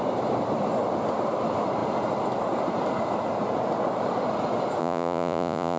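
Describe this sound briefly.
Argo Sindoro express passenger train, hauled by a CC 206 diesel-electric locomotive, passing close by at speed: a steady, loud rush and rattle of coach wheels on the rails.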